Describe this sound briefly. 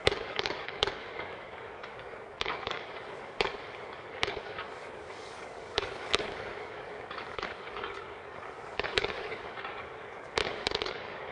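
Aerial firework shells bursting.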